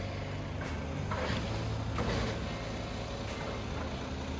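Heavy diesel machinery running steadily, with a few knocks and rattles over the engine.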